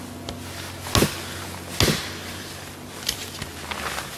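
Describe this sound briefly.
Small axe chopping into wood.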